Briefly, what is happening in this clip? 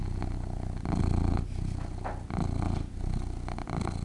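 Domestic cat purring close up.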